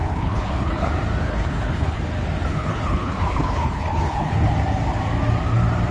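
Emergency vehicle siren in a slow wail, sliding up and down in pitch and rising and falling twice, over a steady low rumble.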